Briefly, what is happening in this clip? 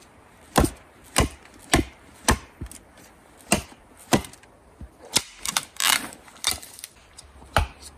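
A small axe chopping into a dry spruce pole.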